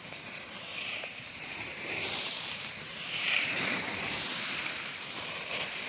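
Skis carving short turns on groomed snow: a hissing scrape that swells with each turn, growing louder as the skier comes closer.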